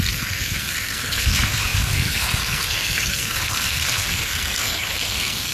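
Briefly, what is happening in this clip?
Running water from a steady stream splashing over a crystal held in the hand, a continuous trickling, splashing hiss as the rock is rinsed clean of soil.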